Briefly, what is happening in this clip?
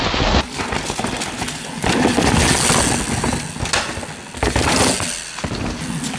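Mountain bike ridden hard down a dry dirt trail: tyres skidding and crunching through loose dirt, with the frame, chain and suspension rattling and knocking over roots and rocks.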